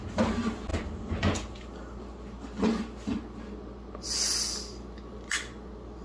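A few light knocks and handling of a small butane camp stove, a brief hiss about four seconds in, then two sharp clicks of a long-nosed lighter being triggered near the end as the burner is being lit.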